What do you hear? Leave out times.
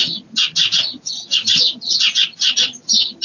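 Small birds chirping.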